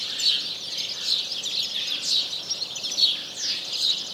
Urbanização Vila de Alva, Cantanhede, Portugal - Dawn Chorus, Cantanhede
Dawn chorus in Cantanhede, Portugal.
Coimbra, Portugal